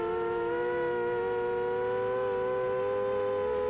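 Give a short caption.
250-size FPV racing quadcopter's brushless motors and propellers whining loudly, heard through its onboard camera; the pitch holds steady but wavers and dips briefly a few times as the throttle changes. A thin, steady high-pitched tone runs above it.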